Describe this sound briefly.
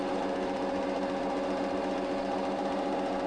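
8mm cine projector running: a steady mechanical whir with a rapid, even clatter from the film-advance mechanism.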